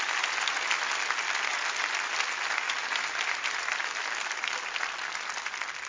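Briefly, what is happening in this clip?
A large audience applauding.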